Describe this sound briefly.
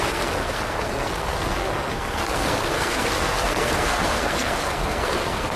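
Steady rushing sound of flowing water, swelling and easing now and then.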